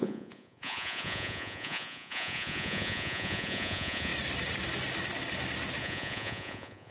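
Bajaj Pulsar 150 single-cylinder engine started and run for about five seconds with its clutch cover off, the clutch and balancer gears spinning exposed, then shut off near the end.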